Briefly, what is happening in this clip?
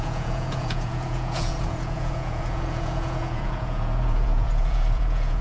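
Valtra tractor engine running steadily at even revs, driving a Kverneland rotary rake through its 540 Eco PTO while raking haylage.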